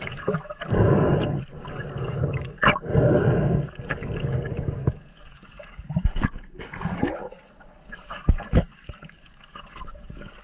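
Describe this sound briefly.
Water swishing and gurgling around an underwater camera housing, in irregular surges.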